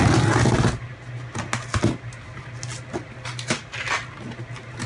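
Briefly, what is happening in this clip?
A utility knife slicing through packing tape and cardboard on a shipping box.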